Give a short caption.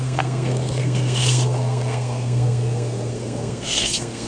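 Bulldog-type dog sniffing at close range.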